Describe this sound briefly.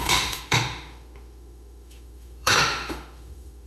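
Ingredients tipped from plates into an empty aluminium pressure cooker, with dishes clattering against the metal pot. The clatter comes in four short bursts.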